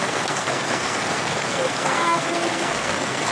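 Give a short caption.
Steady rain falling and pattering on the ground during a hailstorm, with a few faint ticks.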